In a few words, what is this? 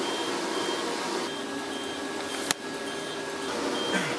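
laser machine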